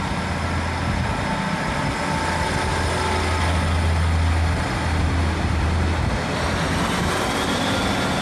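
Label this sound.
diesel train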